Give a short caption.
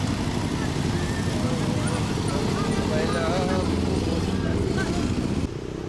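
Busy street traffic with people's voices around: vehicles and motorcycles running past.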